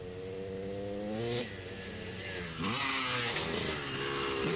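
Dirt bike engine revving, faint at first with its pitch slowly rising, then louder from about two and a half seconds in as the bike turns close by, with a hiss of noise over the engine and two short sharp revs near the end.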